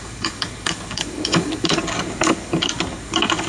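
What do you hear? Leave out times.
Irregular light clicks and ticks of an open airsoft electric gun gearbox from a Tokyo Marui MP5 being turned by hand: the sector gear's teeth catch and run along the piston's rack as the piston's angle of engagement is checked.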